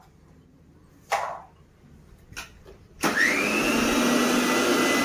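Electric mixer grinder motor, running with no jar fitted, switched on about three seconds in: it spins up with a rising whine and then runs at full speed with a loud, steady whir. A single sharp knock comes a couple of seconds before it starts.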